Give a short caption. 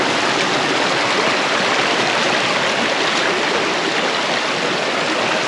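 Fast-flowing water rushing steadily and evenly, like a mountain stream in spate, with no break.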